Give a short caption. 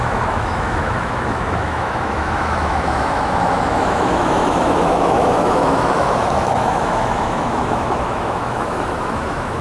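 Road traffic passing on the street below.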